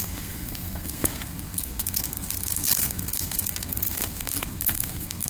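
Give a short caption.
A small gold-coloured trinket handled right against the recorder's microphones: fingernails and fingertips tapping and scratching it in quick, irregular little clicks.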